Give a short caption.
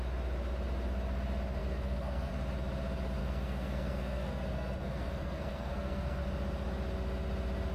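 Idling bus engine, a loud steady low hum that holds even throughout.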